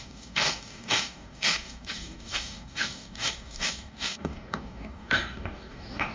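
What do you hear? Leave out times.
Hand-twisted pepper grinder cracking peppercorns.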